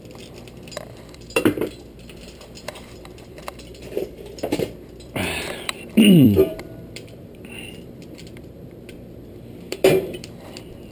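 A few scattered clinks and knocks of metal kitchen utensils and cookware being handled, with a loud throat-clear about six seconds in.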